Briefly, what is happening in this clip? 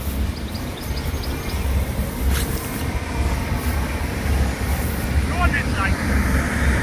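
Wind buffeting the phone's microphone: a low rumble that surges and falls in gusts.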